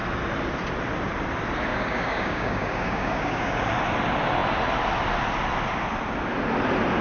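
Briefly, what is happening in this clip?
Boeing 777-300ER's twin GE90 turbofans running at low power as the airliner rolls out and taxis after landing.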